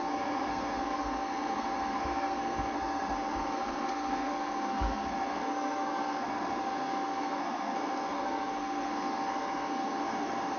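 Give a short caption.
8mm film projector running: a steady mechanical whirr with several fixed tones from its motor and shutter mechanism.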